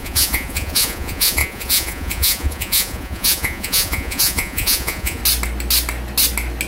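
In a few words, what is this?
spray bottle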